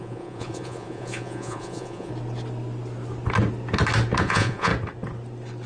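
A quick run of sharp clicks and knocks lasting about a second and a half, from a Razor A5 Air kick scooter's folding hinge and stem being handled, over a low steady hum.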